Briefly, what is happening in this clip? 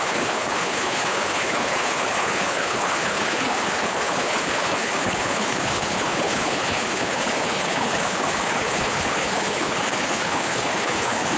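Mountain stream rushing over rocks.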